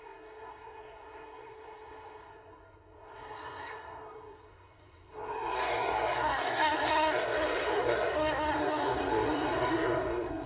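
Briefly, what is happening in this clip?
Diesel freight locomotive air horn blowing a crossing signal: a long blast, a short one.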